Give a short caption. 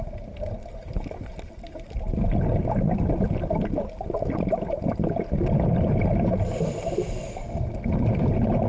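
Scuba diver breathing through a regulator underwater.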